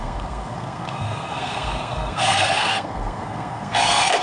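Cordless impact driver driving a long deck screw into a wooden frame rail, in two short runs of about half a second each, the second about a second and a half after the first.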